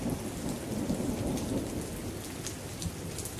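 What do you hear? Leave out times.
Steady rain falling, with fine pattering drops and a low rumble of thunder.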